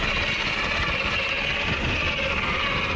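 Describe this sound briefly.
WPL C74 radio-controlled crawler's small electric motor and two-speed geared drivetrain whining under throttle, its pitch wavering as it crawls through snow.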